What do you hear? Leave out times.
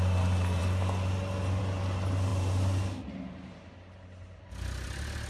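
Engine sound of toy RC construction vehicles.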